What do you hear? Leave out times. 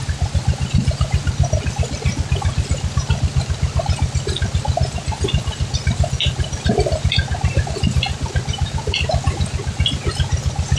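Tubewell water gushing from the outlet pipe and splashing onto a woven cot and the person sitting on it, over the steady rapid low beat of the engine driving the pump.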